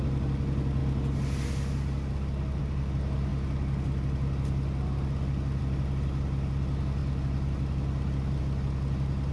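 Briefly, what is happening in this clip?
Bus engine running with a steady low drone, heard from inside the passenger cabin, its pitch not rising or falling.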